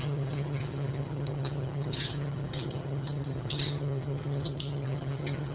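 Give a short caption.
Boning knife slicing and scraping through a hanging beef hindquarter: irregular short wet cuts and clicks against meat and bone.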